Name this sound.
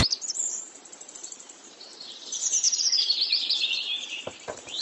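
bird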